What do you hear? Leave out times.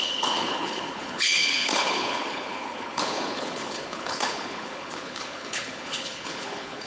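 Tennis rally on an indoor hard court.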